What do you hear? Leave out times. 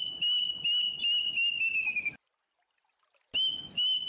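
Plaintive cuckoo calling.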